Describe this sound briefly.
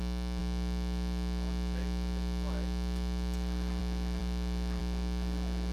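Steady 60 Hz mains hum with a stack of buzzing overtones: ground-loop noise induced into the recording by running the camera from its AC adapter.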